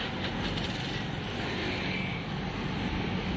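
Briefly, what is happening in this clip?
Motorcycle ride in city traffic: the engine running steadily under a constant rush of wind and road noise, with other motorcycles and cars alongside.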